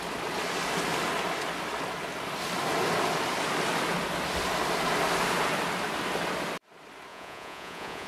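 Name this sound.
boat wake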